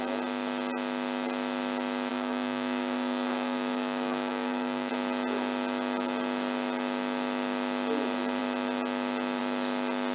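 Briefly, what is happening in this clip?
Steady electrical mains hum on the recording: an unchanging buzzing drone with many overtones.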